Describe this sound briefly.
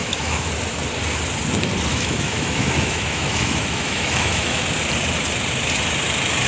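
Wind rumbling on the microphone, a steady low noise over faint outdoor background sound.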